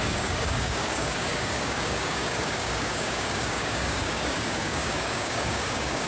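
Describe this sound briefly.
Heavy rain pouring down in a squall, a steady even hiss.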